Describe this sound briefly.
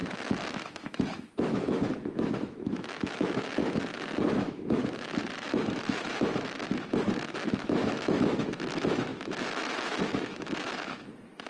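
Funke Chrys-Rain Blue 100-shot, 30 mm fireworks cake firing.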